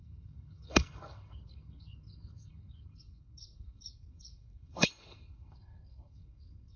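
Two golf tee shots, each a sharp crack of a driver striking the ball, about half a second in and about four and a half seconds in. Between and after them a bird chirps in a quick run of short high calls.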